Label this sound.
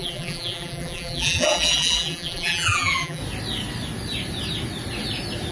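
rooster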